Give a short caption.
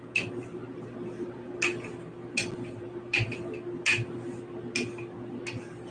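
Rolling pin working pie dough on a wooden butcher-block board.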